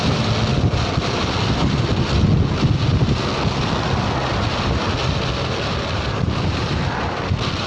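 Wind rushing over the microphone of a Honda Forza 300 scooter at road speed, loud and steady, covering the scooter's engine and road noise underneath.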